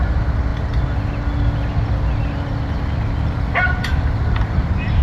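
A few short metallic clinks from the boat trailer's safety chain and hook being handled at the bow, about half a second in, around three and a half seconds in and near the end, over a low steady rumble.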